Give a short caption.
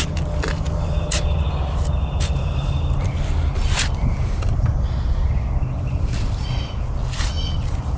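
A shovel digging into soft, loose compost, with irregular scrapes and knocks as the blade cuts in and the soil is tossed aside.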